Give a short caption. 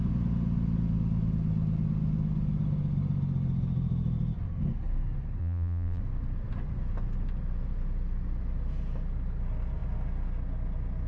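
Kenworth W900 dump truck's diesel engine pulling under load, heard from inside the cab.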